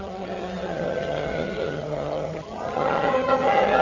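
A group of voices singing a slow chant in sustained notes, fading in and growing louder about three seconds in.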